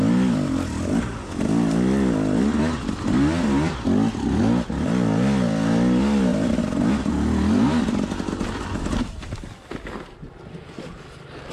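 Dirt bike engine revving up and down in repeated quick throttle blips on a rocky climb, then falling quieter about nine seconds in.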